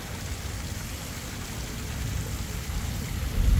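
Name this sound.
fountain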